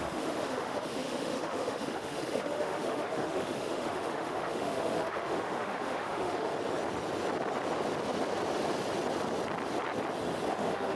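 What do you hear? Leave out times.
Steady wind rushing over the microphone of a road cyclist's point-of-view camera during a fast downhill run.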